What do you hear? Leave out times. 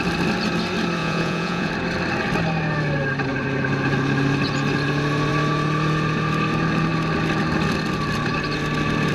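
A Legends race car's inline-four Yamaha motorcycle engine running hard at racing revs, heard from inside the cabin with road and wind noise.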